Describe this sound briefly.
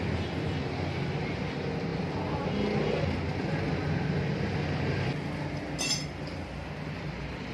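Belt-driven grinding machine running with a steady rumble.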